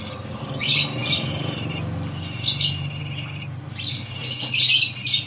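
Hand-fed banded pitta (paok pancawarna) nestlings begging for food, giving harsh, high chirping calls in about four bursts of a second or so each.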